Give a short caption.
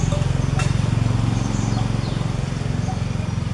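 A steady low droning hum, with faint short high chirps and an occasional click over it.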